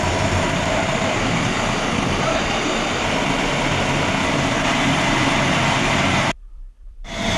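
Milling machine running with its disc cutter cutting a keyway slot into a metal shaft under coolant: a steady machining noise with a few faint steady whine tones. The sound drops out briefly about two-thirds of the way through, then resumes at the same level.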